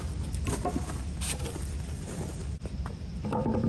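Wooden boards of pressure-treated lumber knocking and clattering against each other as they are carried and set down on a stack. A few light knocks come about a second in, and a louder quick cluster of knocks comes near the end.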